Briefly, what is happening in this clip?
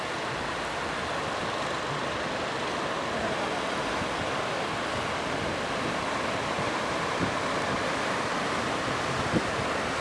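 Steady rush of breaking surf and churning water, with no distinct events.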